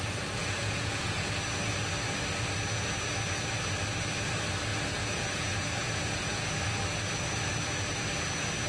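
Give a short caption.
Dyson V7 cordless stick vacuum's motor running steadily on its high power setting, a loud rush of air with a steady high-pitched whine, drawing air through its cyclone intake.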